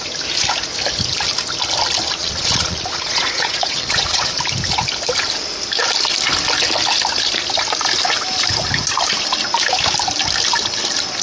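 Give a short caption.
Water running from a tap and splashing into a metal pot of water as pieces of raw rabbit meat are rinsed by hand, with small splashes and clicks throughout.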